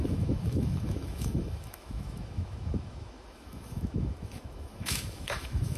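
Golf club swung at a ball from under low pine branches: two sharp swishes about five seconds in, half a second apart, as the club whips through the foliage and strikes the ball. Wind rumbles on the microphone throughout.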